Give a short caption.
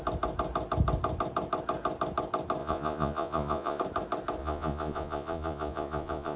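Chinese diesel heater's electromagnetic fuel pump ticking rapidly and evenly over a steady hum, the pump noise that carries through the van.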